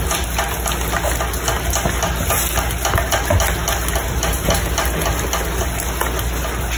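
Silicone spatula stirring a thick peanut and condensed-milk paste in a metal saucepan: faint, irregular soft clicks and scrapes of the spatula against the pan, a few louder ones about halfway through.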